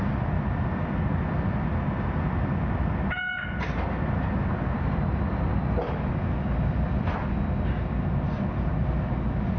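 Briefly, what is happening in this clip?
Kitakyushu Monorail train running on its rubber tyres, a steady rumble of running noise heard from inside the car.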